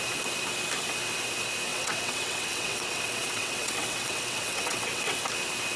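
A dozen or so faint, irregular light clicks and taps of a small hand tool working on plastic model parts and wiring, over a faint steady high whine.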